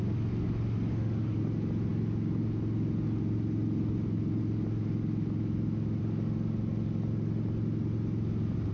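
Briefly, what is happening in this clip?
Cruiser motorcycle's engine running steadily at highway cruising speed, heard from the rider's seat together with wind rush.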